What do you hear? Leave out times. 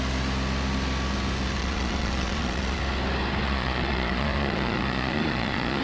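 John Deere 5045 tractor's diesel engine running steadily under load, working a disc harrow in four-wheel drive.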